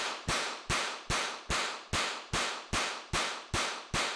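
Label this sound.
rifle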